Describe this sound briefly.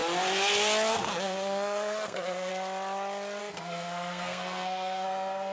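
Mini rally car coming through the bend and passing close.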